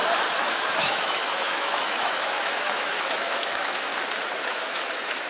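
Studio audience applauding, the clapping slowly dying down.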